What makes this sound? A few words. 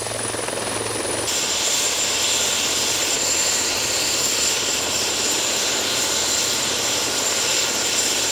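helicopter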